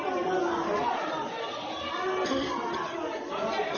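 Several people's voices talking over one another at once, an indistinct jumble of chatter echoing in a building hallway, heard through a phone recording.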